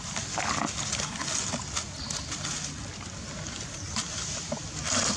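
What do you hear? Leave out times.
Outdoor ambience.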